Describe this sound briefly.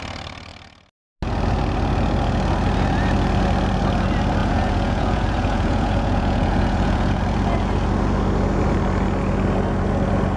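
Massey Ferguson 240 tractor's three-cylinder diesel engine running steadily while driving a wheat thresher.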